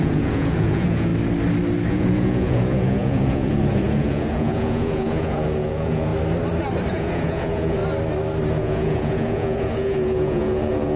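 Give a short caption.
A loud engine running steadily at an almost constant pitch, with voices mixed in.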